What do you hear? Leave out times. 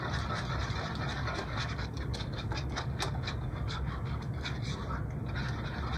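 Small whisk beating a thick peanut-butter sauce in a small bowl: a quick, even run of light scraping and clicking strokes against the bowl.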